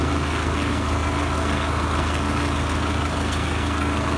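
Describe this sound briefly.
Sonalika tractor's diesel engine idling steadily, having just started.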